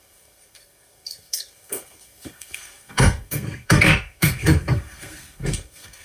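Plastic sheeting and cloth covers being pulled down from a door frame: a few light clicks, then from about three seconds in a run of six or seven loud rustling, crackling tugs.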